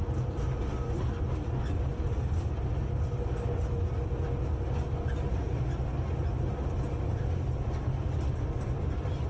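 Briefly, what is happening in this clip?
Train rolling along rail track: a loud, steady low rumble with scattered clicks and rattles from the wheels and car.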